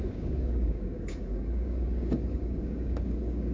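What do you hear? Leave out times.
Car cabin noise while driving: a steady low rumble of engine and tyres on the road.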